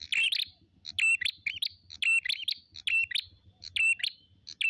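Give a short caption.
Ashy tailorbird giving its aggressive fighting call.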